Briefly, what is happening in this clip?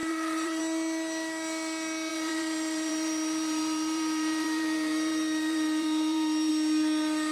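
Vax Supabroom cordless floor sweeper's motor running at a steady speed, a constant whine with many overtones, powered by its aged original batteries.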